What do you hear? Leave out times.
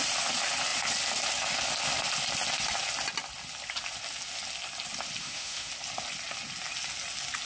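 Koi fish (climbing perch) frying in hot mustard oil in a karahi.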